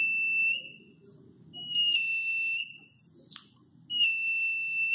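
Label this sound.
metal detector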